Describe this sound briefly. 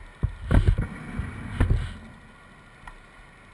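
Muffled knocks and bumps against an underwater camera housing during a scuba dive.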